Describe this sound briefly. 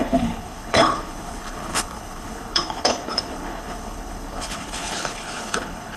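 Kitchenware being handled on a stone counter.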